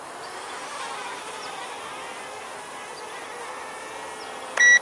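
Eachine E70 Mini toy quadcopter buzzing faintly in flight overhead, its whine drifting up and down in pitch as the throttle changes. Near the end come two short, loud, high beeps.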